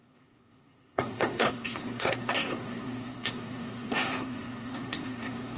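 A kitchen knife knocking on a plastic cutting board and clinking against a glass bowl as diced tomatoes are moved off the board into the bowl. A quick run of sharp taps starts about a second in, the loudest among the first few, followed by scattered single knocks and short scrapes.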